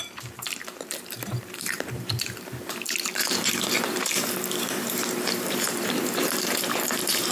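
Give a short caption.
Close-miked chewing and crunching of a veggie chicken and broccoli stir fry, with many sharp clicks.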